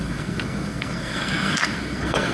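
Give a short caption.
Vintage Hercules bicycle brake lever being squeezed and released to work freshly sprayed WD-40 into its pivot and loosen it, the metal lever clicking.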